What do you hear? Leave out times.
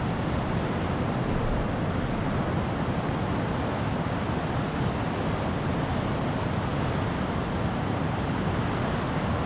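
Steady roar of heavy ocean surf from a big swell, with wind on the microphone.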